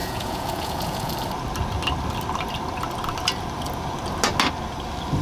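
Hot water poured from a kettle into a drip-bag coffee filter over a cup: a steady trickling stream. A few sharp clicks sound near the start and again about four and a half seconds in.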